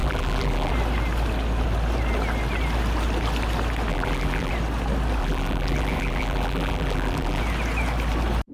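Steady waterside ambience: water noise over a low rumble, with faint short chirps. It cuts off suddenly near the end, followed by a brief rising swoosh and a few clicks.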